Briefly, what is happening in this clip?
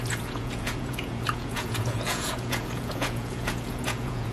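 A person eating fried instant noodles.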